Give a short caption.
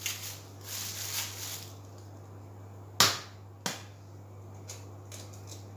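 Raw eggs cracked one after another and broken open by hand over a plastic mixing bowl: sharp cracks of shell.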